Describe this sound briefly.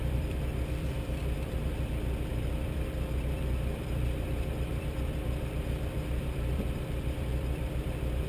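A four-wheel drive's engine idling with a steady low rumble, heard through a camera mounted on the vehicle.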